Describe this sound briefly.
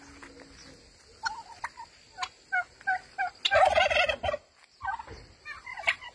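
Domestic turkey gobbling.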